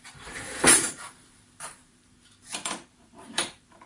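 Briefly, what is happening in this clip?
Metal hand tools clinking and clattering in about half a dozen separate knocks.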